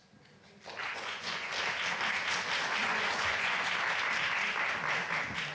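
Audience applauding: many hands clapping together, starting about half a second in, holding steady, then dying away near the end.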